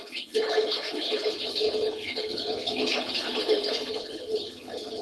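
Thin stream of water running from a wall tap and splashing into a basin below.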